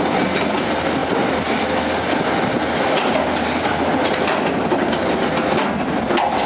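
Steady mechanical background hiss and hum of a working yard, with a faint steady tone and a few light clicks in the second half.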